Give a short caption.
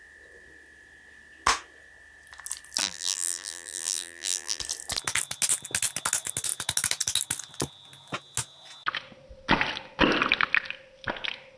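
Kitchen preparation handling noises.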